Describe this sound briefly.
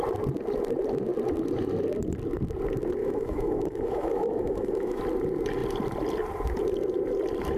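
Muffled underwater noise from a camera submerged in its housing, a steady dull rushing with a low rumble.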